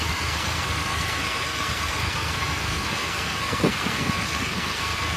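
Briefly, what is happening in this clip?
A steady low engine rumble with a few short knocks.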